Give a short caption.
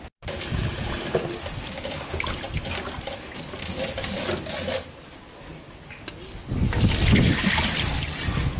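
Tap water running and splashing into a stainless steel sink as tadpoles are rinsed in a mesh strainer, with a few knocks of metal. The water runs in two stretches.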